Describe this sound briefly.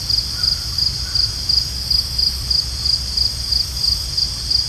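Outdoor insect chorus.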